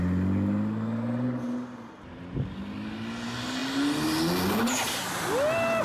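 2024 Nissan GT-R's twin-turbo V6 running, easing off about one and a half seconds in, then climbing in pitch as the car accelerates. A burst of hiss follows around five seconds, and there is a short rise and fall in engine pitch near the end.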